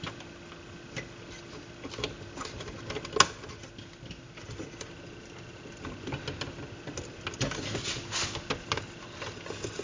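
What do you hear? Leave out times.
Scattered light clicks, taps and knocks of hands handling and seating the circuit board and parts inside an open Philips 212 turntable chassis.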